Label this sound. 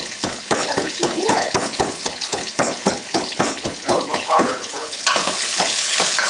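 pestle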